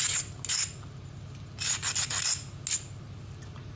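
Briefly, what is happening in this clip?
An abrader rubbed in quick, scratchy strokes along the edge of a thin knapped stone flake, grinding the edge. The strokes come in bursts of several at a time with short pauses between.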